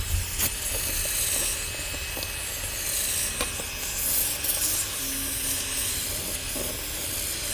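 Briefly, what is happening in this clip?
Workshop vacuum cleaner running, its hose nozzle sucking leaves and debris off the top of an intercooler's fins: a steady airy hiss that surges briefly as it starts, with a few sharp clicks.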